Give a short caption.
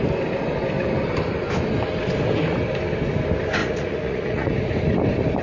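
A motorboat's engine running steadily under way.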